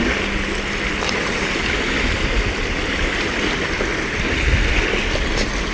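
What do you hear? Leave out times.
Water rushing and hissing steadily past the hulls of a small sailing catamaran under way.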